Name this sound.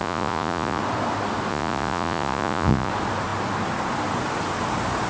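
wind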